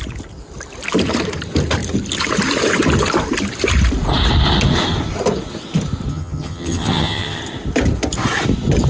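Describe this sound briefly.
A hooked carp splashing at the surface beside an aluminum boat as it is reeled in and lifted out of the water, with irregular clicks and knocks of handling against the boat.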